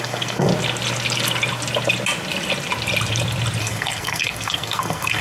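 Milk pouring from a glass measuring cup into a pot of chowder, then a wire whisk stirring it in, with faint light clicks of the whisk in the pot.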